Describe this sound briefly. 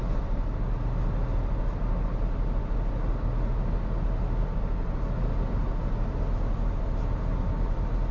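Car driving, a steady low drone of engine and road noise.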